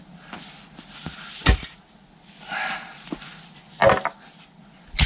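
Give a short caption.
Irregular sharp knocks.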